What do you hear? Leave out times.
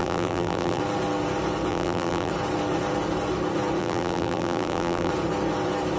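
Scheppach DP19 Vario drill press running free at a constant speed: a steady motor-and-spindle hum with several held tones, unchanging throughout.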